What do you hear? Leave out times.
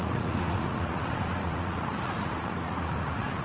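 Steady background rumble and hiss of vehicle noise.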